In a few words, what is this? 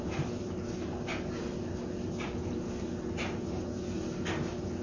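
paintbrush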